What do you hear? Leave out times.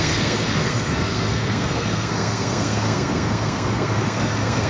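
Steady jet turbine noise, a low hum under a high whine.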